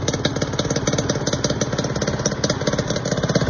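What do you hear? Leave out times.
Suzuki RG50Γ's 49cc single-cylinder two-stroke engine idling steadily with a fast, even beat, running through a custom heat-wrapped expansion-chamber exhaust.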